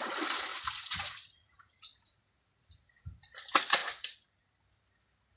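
Wet mud and water sloshing and squelching as hands dig through a muddy ditch, with a cluster of sharp wet splats about three and a half seconds in.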